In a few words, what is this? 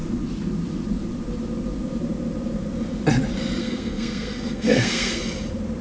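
snort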